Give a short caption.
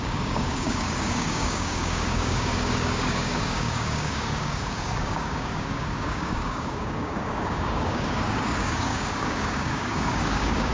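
City street traffic: cars and other vehicles driving past in a steady hum, with several louder passes swelling up and fading away.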